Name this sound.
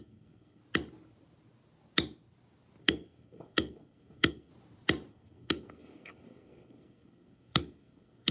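leather stamping tool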